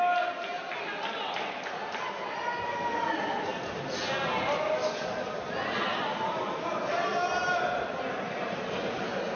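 Boxing spectators and cornermen shouting, several voices over one another, with no clear words. Two brief sharp sounds come about four and five seconds in.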